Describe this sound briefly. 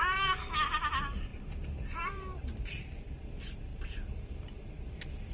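Steady low rumble of a moving train heard from inside the carriage.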